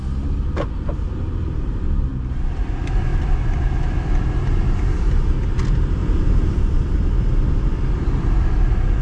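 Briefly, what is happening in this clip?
2019 BMW X5 on the move, heard from inside the cabin.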